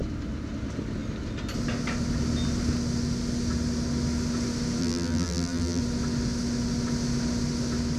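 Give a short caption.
Vibratory pile hammer and its engine-driven power unit running while driving a concrete sheet pile.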